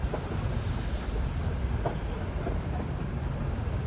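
Water pouring from a square metal container into pots of simmering curry, splashing most in the first half, over a steady low rumble and a few light clinks.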